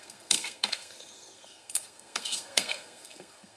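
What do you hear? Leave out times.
Spoons clinking and scraping on plates during a meal.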